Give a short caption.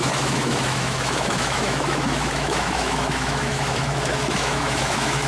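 Horses wading through a shallow river.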